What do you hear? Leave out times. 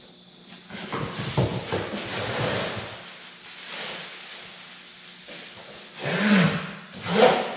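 Workshop handling noises.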